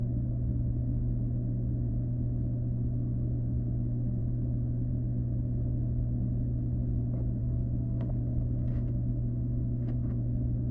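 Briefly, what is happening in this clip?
Steady low electrical hum picked up by the nest-box camera's microphone, unchanging throughout.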